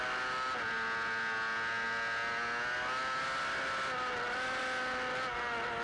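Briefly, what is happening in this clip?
Suzuki GSX-R600 race bike's inline-four engine at high revs, heard from onboard, its pitch sliding down and back up again and again with throttle and gear changes through the corners.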